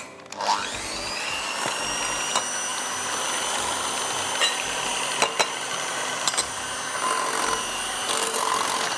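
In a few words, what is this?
hand mixer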